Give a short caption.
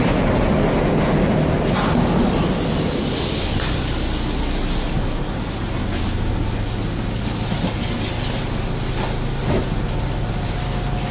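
A Moscow metro Rusich train running into the station and braking to a stop. Its rumble builds.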